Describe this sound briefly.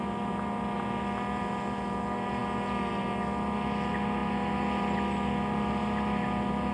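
A steady electrical hum made of many even tones, unchanging in pitch and level.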